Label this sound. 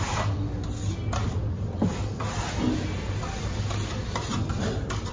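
plaster trowel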